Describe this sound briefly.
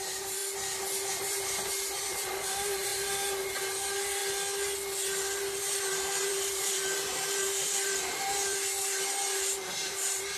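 Electric drill spinning a Tercoo rotating stripping disc against a boat hull, grinding off old tar: a steady motor whine over a scraping hiss.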